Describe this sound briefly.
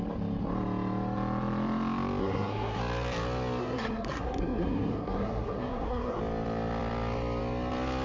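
Yamaha MT-10's 998 cc crossplane inline-four at full track pace: revs fall as the bike slows for corners and climb again on the throttle, several times over, with wind rush on the onboard mic.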